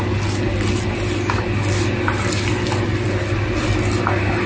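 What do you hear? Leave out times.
A metal spoon stirring shredded chicken and mayonnaise in a ceramic bowl, with a few sharp clinks against the bowl, over a steady low hum.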